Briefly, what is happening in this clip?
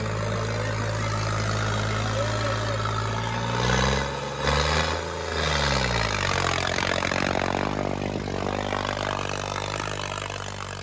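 Tractor diesel engine running hard and steady.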